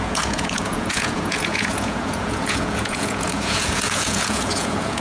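Rustling and crinkling of a non-woven carry bag and foil-wrapped food parcels being handled and pulled out. Scattered sharp crinkles, loudest about a second in and again around four seconds in.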